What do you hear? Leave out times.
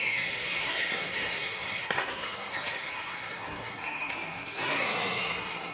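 Badminton rally: a racket strikes the shuttlecock several times with sharp cracks, while sneakers squeak on the wooden court floor between hits. The sound rings in a large hall.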